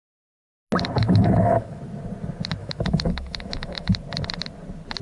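Underwater river sound picked up by a submerged camera: a low rumble with rapid, irregular clicks and ticks, and a faint steady high whine. It starts abruptly about half a second in, after silence.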